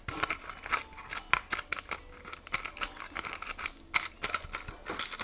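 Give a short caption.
Kitchen handling sounds.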